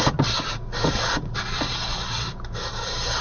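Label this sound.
sandpaper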